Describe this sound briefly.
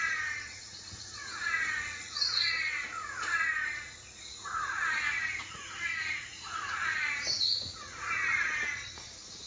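Male manakins calling in duet, played through a television's speaker.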